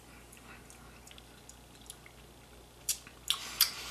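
Mouth sounds of someone sipping and tasting tequila: a few sharp, wet lip smacks and tongue clicks starting about three seconds in, after a quiet stretch with a low hum.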